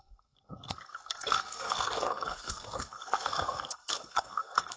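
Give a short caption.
Water splashing and sloshing against a camera held at the surface as a swimmer moves through the water, in uneven surges.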